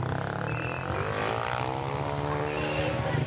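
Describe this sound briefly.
A motor vehicle engine running with a pulsing low rumble, passing by.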